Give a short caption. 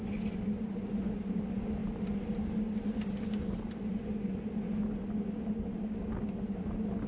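Steady wind rush and road rumble on a camera mounted on a moving road bike, with a constant low hum, as the rider rolls along in a pack of racing cyclists.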